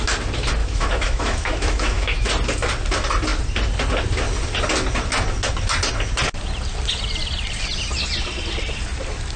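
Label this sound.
chicken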